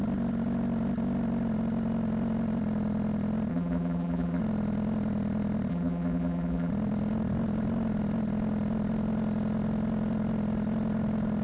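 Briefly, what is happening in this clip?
BMW S1000RR inline-four engine running with its muffler removed, loud and unmuffled while riding.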